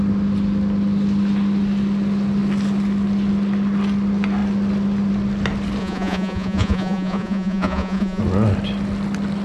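Steady electrical hum of a running microwave oven, over sauce sizzling in a pan, with a few light clicks.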